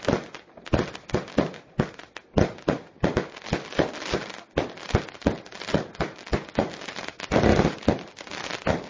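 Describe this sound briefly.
Fireworks going off.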